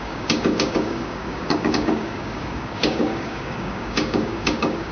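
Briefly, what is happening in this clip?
Push-buttons on a traffic signal controller's front panel clicking as they are pressed one after another, about ten irregularly spaced clicks, some in quick pairs, over a steady low hum.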